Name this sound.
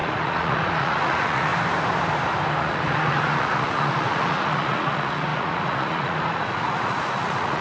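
jet engine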